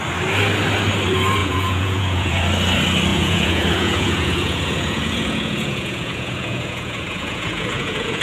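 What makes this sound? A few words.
bus engine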